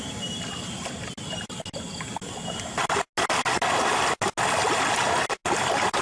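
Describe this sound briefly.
River water trickling and splashing around a cow being bathed, with a bird giving two short runs of quick high chirps.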